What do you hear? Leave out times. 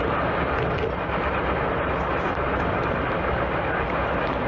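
Steady rumble of a vehicle in motion, heavy at the low end with a faint engine hum, and a few brief clicks.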